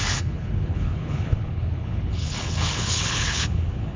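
Aerosol can of white lithium grease spraying through its straw nozzle onto suspension joints and bushings, in hissing bursts: a short one at the start, a faint one about a second in, and a longer one of just over a second past the halfway point. A steady low rumble runs underneath.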